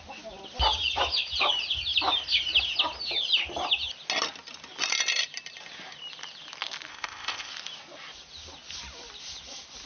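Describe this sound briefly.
Hens clucking.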